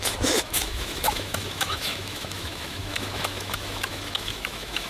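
A person chewing chicken, with wet mouth smacks and clicks coming irregularly at about three a second.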